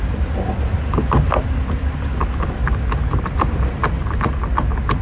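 Hand screwdriver turning out a screw in the plastic window-switch recess of a car door trim: a run of faint, light clicks, two or three a second, with two louder clicks about one and a half seconds in.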